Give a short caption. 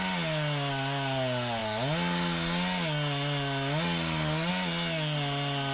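Two-stroke Stihl chainsaw cutting through a palm trunk at full throttle, its engine note rising and falling as the chain bites.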